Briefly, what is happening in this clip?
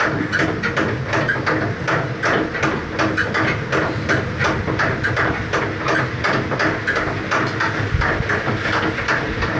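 Centrifugal honey extractor spinning honeycomb frames in its metal drum.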